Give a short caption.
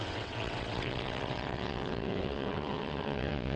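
Racing quad bike (ATV) engines revving hard and easing off as they lap a dirt speedway oval, the pitch rising and falling several times.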